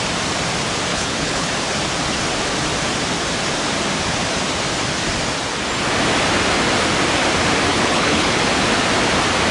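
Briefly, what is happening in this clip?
Waterfall rushing.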